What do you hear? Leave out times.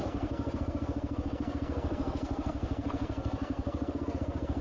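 Kawasaki KLR650's single-cylinder four-stroke engine running steadily as the motorcycle is ridden at low speed.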